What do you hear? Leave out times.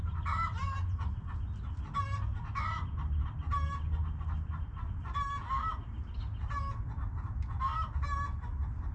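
Backyard hens clucking.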